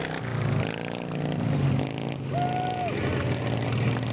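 Racing riding lawn mower engines running steadily, one passing close by. A brief high tone stands out about halfway through.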